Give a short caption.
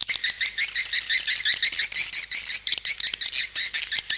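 Swiftlet lure-call recording: a dense, continuous twittering of rapid high chirps, the call sound played to draw swiftlets into nest houses.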